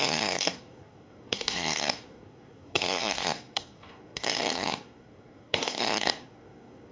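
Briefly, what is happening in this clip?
Cebora Pocket Pulse synergic inverter MIG welder working thin sheet-steel drywall profile in spot-time mode, with the current raised a little.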